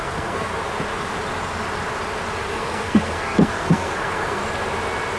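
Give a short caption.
Honeybees (Saskatraz stock) buzzing steadily around an open hive while its comb frames are worked.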